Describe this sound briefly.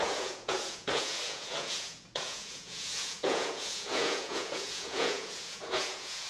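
Broom bristles brushing paint across a canvas in quick, repeated back-and-forth strokes.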